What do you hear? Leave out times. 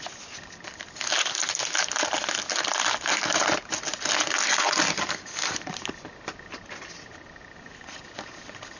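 Hockey card pack wrapper being torn open and crinkled by hand.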